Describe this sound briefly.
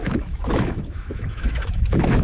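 Water sloshing and slapping against a jet ski's hull, over a steady low rumble.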